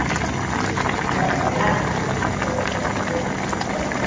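A pot of kimchi soup bubbling at a low simmer, with many small bubble pops.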